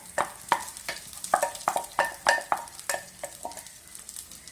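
A spoon knocking and scraping against a bowl in a quick run of ringing clinks, thinning out near the end, as crushed fried chicken is tipped into a hot frying pan. Onion masala sizzles in the oil underneath.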